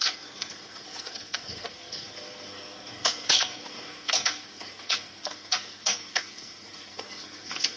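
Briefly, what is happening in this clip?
Sharp plastic clicks and snaps as the plastic front bezel of a laptop SSD caddy is pressed into the optical drive bay, clip by clip. There are about fifteen irregular clicks.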